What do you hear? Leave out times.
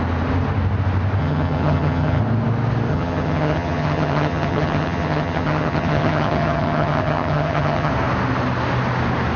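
Steady freeway traffic noise from cars and trucks passing at speed.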